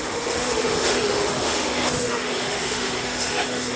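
A steady mechanical hum: a low, even drone with a few held tones under a wash of noise, swelling slightly in the middle.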